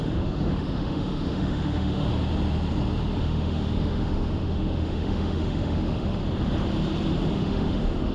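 Wind buffeting the microphone while riding, over a steady rumble and hiss of tyres on the wet road.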